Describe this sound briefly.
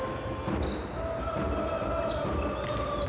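Volleyball rally in an indoor arena: the ball struck several times with sharp smacks (serve, passes, attack), over voices and shouts echoing in the hall.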